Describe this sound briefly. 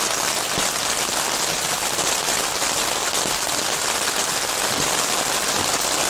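Thunderstorm rain falling steadily and heavily, with many sharp hits of single drops close by.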